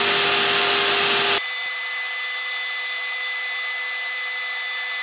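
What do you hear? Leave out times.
CNC router spindle (a handheld router motor) spinning up to a steady high whine while it planes a spoilboard, with a shop vacuum running.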